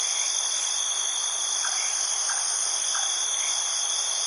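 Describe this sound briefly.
Night chorus of crickets: several high-pitched trills running steadily and layered together.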